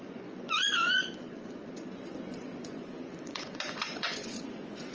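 Rose-ringed parakeet gives one short, wavering squawk about half a second in. Around three and a half seconds in comes a quick run of about five sharp clicks as it handles and bites a plastic pen.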